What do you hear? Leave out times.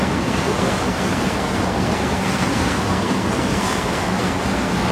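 Steady rush of wind and water around a Hurtigruten coastal ship under way, with a steady low hum from the ship's machinery.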